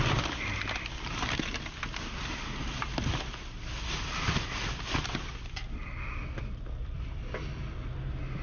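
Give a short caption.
Plastic bags and food packaging rustling and crinkling as they are handled and pulled out, with scattered small knocks, over a steady low hum.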